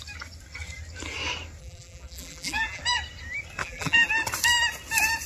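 A bird calling over and over in short, pitched notes, about three a second, starting about two and a half seconds in and growing louder and more frequent.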